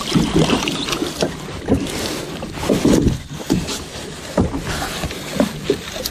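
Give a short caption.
Water splashing and slapping against a jet ski's hull, with irregular knocks and thumps as a queenfish is hauled out of the water and handled on board.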